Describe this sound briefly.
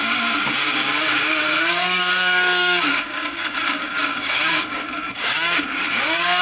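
Small motor and propeller on a PID-controlled pendulum running loud and jittery.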